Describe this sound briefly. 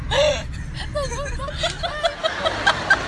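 Siberian huskies whining and yowling in short rising-and-falling cries, over a steady low rumble.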